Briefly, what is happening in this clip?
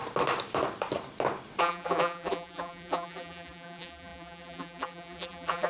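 A spoon stirring pancake batter in a mixing bowl, clinking and scraping against the bowl's sides.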